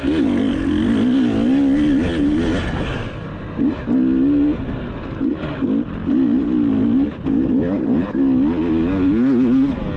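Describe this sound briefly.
Off-road dirt bike engine revving up and down in quick succession, with constant throttle changes and brief lifts off the gas, as the bike is ridden hard along a tight enduro trail.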